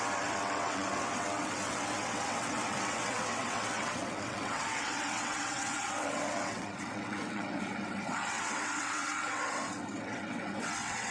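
Palm-frond shredding machine running: a steady motor hum under a loud rushing, grinding noise that shifts and briefly drops several times in the second half.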